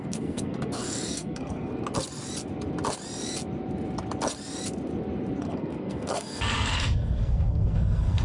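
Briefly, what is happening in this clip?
Scattered metal clanks and knocks as a rear wheel is worked off a jacked-up Ferris zero-turn mower.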